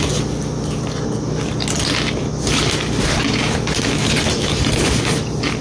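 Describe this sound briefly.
Mouth sounds of someone tasting hummus close to the microphone.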